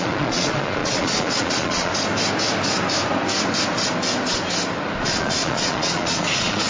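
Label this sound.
spray can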